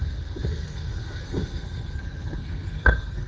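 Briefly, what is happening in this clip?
Steady low wind rumble on the microphone.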